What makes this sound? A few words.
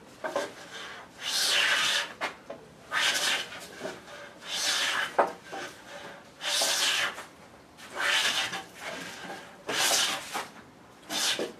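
hand plane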